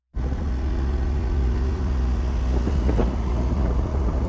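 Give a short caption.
Motorcycle engine running at road speed while riding, with wind rushing over the microphone.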